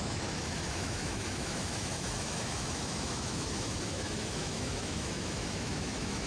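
Waterfall and shallow river pouring over rock ledges: a steady, even rush of water.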